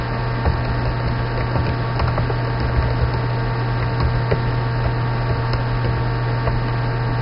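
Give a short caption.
Steady low electrical hum, with faint scattered clicks of keyboard typing.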